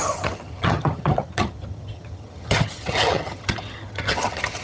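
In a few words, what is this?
hair dryer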